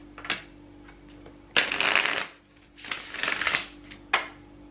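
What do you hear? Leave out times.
A deck of cards being shuffled by hand: scattered taps and clicks of cards knocking together.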